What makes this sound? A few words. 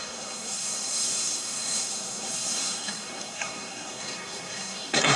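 spoon and plate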